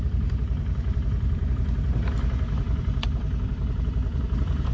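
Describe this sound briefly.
ATV engine running steadily, a loud low drone.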